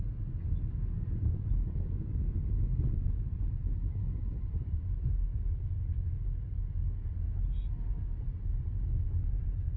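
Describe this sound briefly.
Steady low rumble of a car moving along a road, heard from inside the vehicle.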